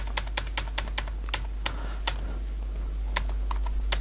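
Computer keyboard keys tapped in a quick run of clicks for about two seconds, then a few more spaced-out taps, over a steady low electrical hum.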